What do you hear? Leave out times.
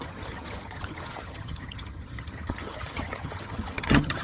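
Small waves lapping and splashing against a fishing kayak's hull, with scattered light clicks.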